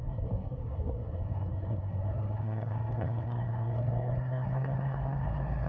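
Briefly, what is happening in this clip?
UTV engine running at low speed as the side-by-side rolls up to a stop.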